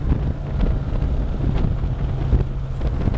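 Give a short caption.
Austin-Healey Sprite's modified 1275 four-cylinder engine with a downdraft Weber, accelerating hard.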